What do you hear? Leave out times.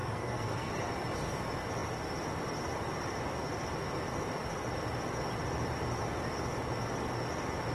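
Steady background hiss and low rumble with a continuous thin, high-pitched whine; no bangs or cracks.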